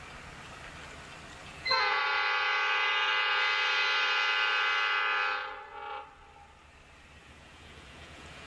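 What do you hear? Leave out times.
EMD GP38 diesel locomotive sounding its multi-chime air horn in the grade-crossing pattern.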